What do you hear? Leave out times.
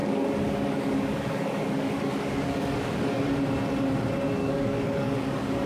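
Steady mechanical hum with a couple of steady droning tones over an even rushing noise.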